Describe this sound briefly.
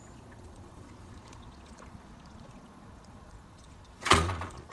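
A door bangs shut loudly, with a smaller knock following just after.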